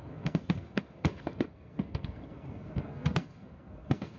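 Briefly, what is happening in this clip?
Aerial fireworks shells bursting.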